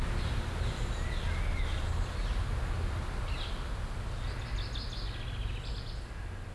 cologne, stadtgarten, unter zwei hainbuchen
unter zwei hainbuchen obere, mittlere wiese - stereofeldaufnahmen im juni 08 - nachmittags
project: klang raum garten/ sound in public spaces - in & outdoor nearfield recordings